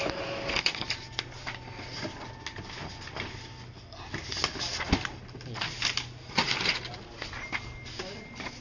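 Epson EcoTank L3250 inkjet printer at work: motors whirring over a low hum, with an irregular run of clicks and knocks from the mechanism and the paper being handled.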